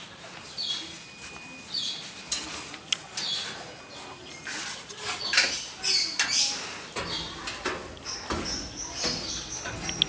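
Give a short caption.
Footsteps climbing a stairway, with scattered sharp knocks and taps, mixed with short high-pitched chirps and squeaks that come and go.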